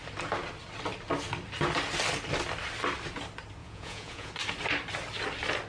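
Paper rustling with scattered light clicks and taps as a card is picked up and handled.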